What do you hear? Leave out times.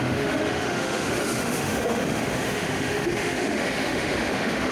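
Heavy diesel engine of a Liebherr HS 853 dragline excavator running steadily.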